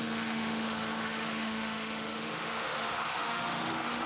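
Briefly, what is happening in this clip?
Ford F-250 pickup doing a burnout: the engine is held at high revs while the rear tyres spin, steady.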